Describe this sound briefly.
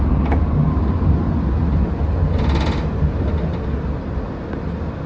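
Alstom Citadis X05 tram running on the rails.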